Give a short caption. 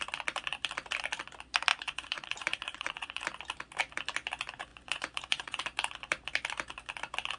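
Fast continuous typing on a KBD67 Lite mechanical keyboard with lubed C3 Tangerine 67g linear switches, a polycarbonate plate, PE foam mod and PBT keycaps.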